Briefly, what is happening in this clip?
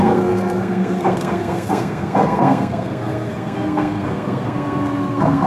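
Onboard running sound of a JR Kyushu 305 series electric train.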